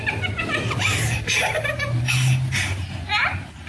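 High-pitched women's voices in short bursts of talk and giggling, with breathy laughter in the middle.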